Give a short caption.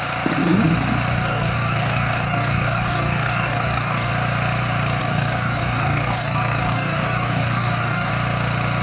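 9 hp petrol engine of a Kellfri towable backhoe running steadily while it drives the hydraulic digging arm.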